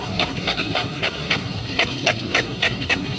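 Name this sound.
heron chick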